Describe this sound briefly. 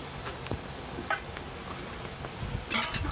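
Metal handling noises.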